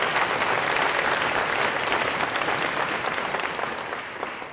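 Audience of schoolchildren and adults applauding, the clapping thinning out and fading near the end.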